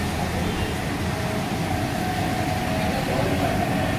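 Oil sizzling as battered fish deep-fries in a large karahi, over a steady low rumble. A sharp metallic clink comes near the end.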